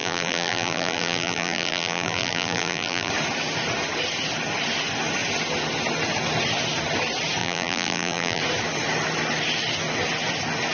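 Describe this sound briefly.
Automatic flowpack cartoning machine running, a steady, dense mechanical noise with a faint low hum underneath.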